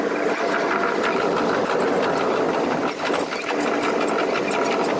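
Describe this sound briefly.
Running noise of the Kuroshio limited express train heard from the front: wheels rattling and clicking over the rails under a steady hum.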